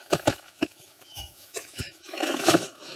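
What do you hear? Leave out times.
Plants being knocked out of five-gallon pots: a series of sharp knocks and thumps on the pots as the root balls are worked loose, with soil crunching and foliage rustling.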